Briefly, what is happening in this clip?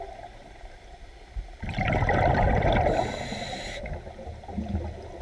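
Underwater recording of a diver breathing out.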